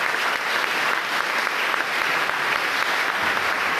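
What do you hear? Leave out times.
Audience applauding steadily: dense, even clapping from a full hall.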